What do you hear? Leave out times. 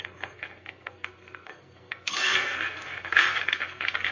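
Peanuts being roasted in a hammered metal kadai and stirred with a steel ladle: the nuts rattle and skitter against the pan and the ladle scrapes the metal in a fast stream of clicks.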